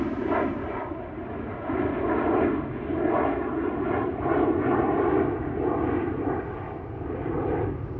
料羅海濱公園, Jinhu Township - At Waterfront Park
At Waterfront Park, At the beach, Sound of the waves
Zoom H2n MS+XY